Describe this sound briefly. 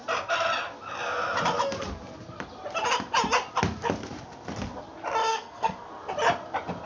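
White chickens squawking in short, loud, repeated bursts as a rooster is grabbed and held by hand: the calls of a disturbed, agitated bird.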